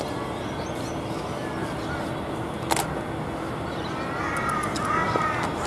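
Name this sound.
crow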